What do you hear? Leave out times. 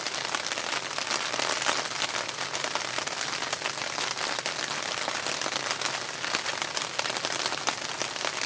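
Heavy rain falling steadily on a camping shelter, an even hiss of drops.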